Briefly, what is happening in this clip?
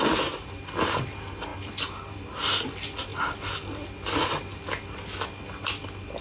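Close-miked eating: a person biting, tearing and chewing braised meat off a bone, with irregular wet bites and smacks.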